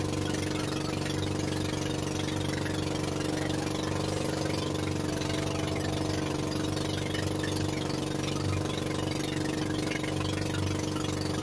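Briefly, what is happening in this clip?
Fishing boat's engine running steadily at an even speed.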